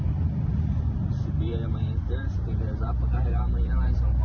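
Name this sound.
truck engine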